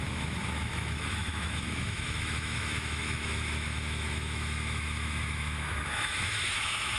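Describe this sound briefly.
Light aircraft engine and slipstream noise through the open jump door, steady and loud.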